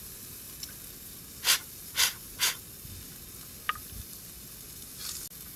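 Three short, breathy puffs of a person's breath, about half a second apart, over a steady low background noise, with a small click a little later.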